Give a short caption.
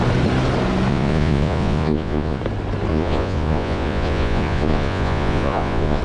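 Jeep Gladiator's engine running at low speed as it crawls a slick trail, with wind buffeting the microphone.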